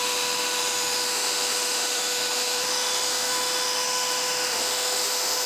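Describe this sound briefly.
Parkside PHSSA 20-Li A1 cordless handheld vacuum cleaner switching on and spinning up to a steady high whine over a loud rush of air as it sucks up sawdust.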